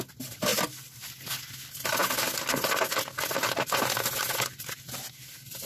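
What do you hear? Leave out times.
Rubber-gloved hands crushing and grating crumbly slabs of dried cleaning-powder paste on a metal grater, making dense, irregular crunching and crackling in bursts, with crumbs pattering onto metal.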